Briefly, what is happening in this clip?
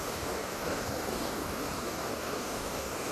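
Flowing river water rushing steadily, a continuous even wash.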